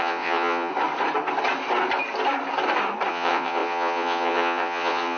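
Fishing trawler's engine and deck winch running steadily with a rapid mechanical clatter as the loaded trawl net is hoisted aboard up the ship's side.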